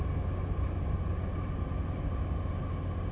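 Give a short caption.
Steady low diesel rumble from ship engines.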